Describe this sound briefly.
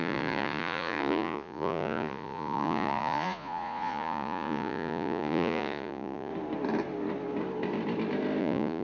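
Yamaha YZ250 two-stroke dirt bike engine revving up and down over and over while being ridden, its pitch rising and falling.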